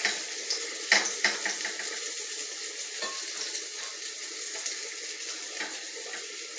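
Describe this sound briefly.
Jiló and sardine fritters sizzling steadily as they fry in a pan of oil.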